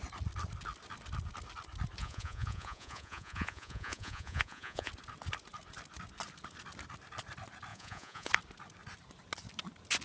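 Staffordshire bull terrier panting in quick, even breaths. Faint sharp ticks come throughout, with dull low thumps over the first half.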